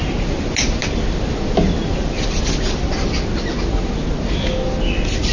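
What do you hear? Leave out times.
Fingers rubbing and working hair against the scalp in a head massage, with sharp hair-cracking snaps.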